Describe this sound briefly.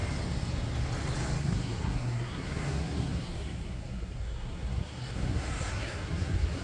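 Wind buffeting the microphone, heard as an unsteady low rumble.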